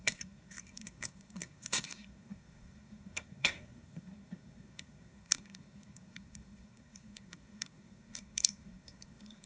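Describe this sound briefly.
A quail eggshell being cracked and picked apart between fingertips: irregular small crackles and clicks.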